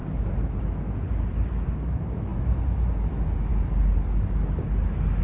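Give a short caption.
Steady low rumble with outdoor harbour background noise, with no distinct events.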